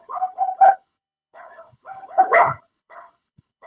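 A dog barking in a series of short barks, about four in quick succession at the start and the loudest about two and a half seconds in, heard over a video call.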